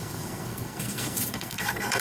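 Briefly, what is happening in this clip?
Light metallic clicks and taps of a wrench, nuts and washers being worked onto suspension bolts, coming in two busy spells with a quieter stretch between.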